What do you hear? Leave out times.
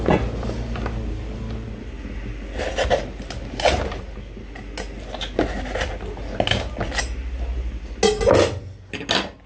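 Kitchen handling sounds.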